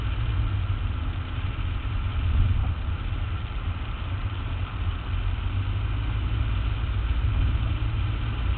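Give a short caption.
Steady low rumble of city street traffic.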